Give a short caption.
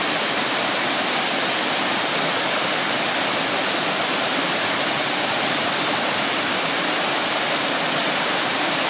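Small waterfall cascading down a rocky creek over boulders into a pool: a steady, unbroken rush of falling water.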